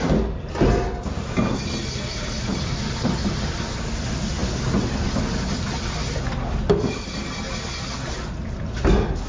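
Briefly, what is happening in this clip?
Running water during dishwashing.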